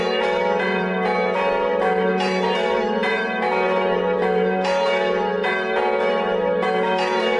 La Hulpe, Belgique - La Hulpe bells
La Hulpe bells, ringed manually with ropes. It's a very good ensemble of bells, kept in a good state by a passionnate : Thibaut Boudart. Thanks to him welcoming us in the bell tower.